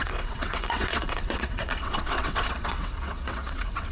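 A small cardboard product box being worked open by hand, its flaps and packaging rustling and crinkling in short, irregular crackles and clicks.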